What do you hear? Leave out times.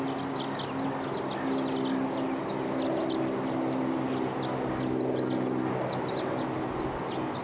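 Birds chirping in short, quick bursts, over a steady low hum.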